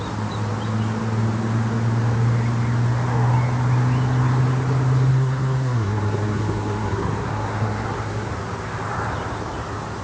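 Distant drone of a Class 20 diesel locomotive's English Electric 8SVT engine, a steady low note that drops abruptly to a slightly lower, quieter note about five and a half seconds in. Faint bird chirps sound over it.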